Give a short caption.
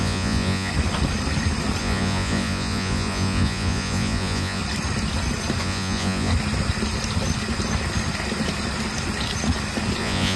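Small wood campfire burning with faint crackles and hissing, a fish roasting on a stick over the flames, over a steady high-pitched background tone.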